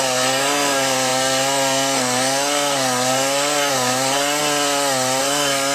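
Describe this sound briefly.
Two-stroke chainsaw ripping lengthwise through a squared timber beam, the engine running hard under load with its pitch wavering as the chain bites.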